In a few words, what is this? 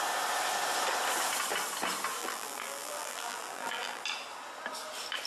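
gear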